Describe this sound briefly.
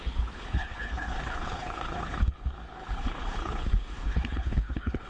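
Go-kart driven around a track, its motor pitch rising and falling with throttle through the corners.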